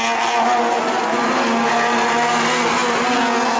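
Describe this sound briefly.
Several circuit race cars' engines running at high revs, their pitches sliding up and down as the drivers work through the gears.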